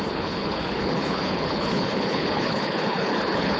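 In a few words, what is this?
semi truck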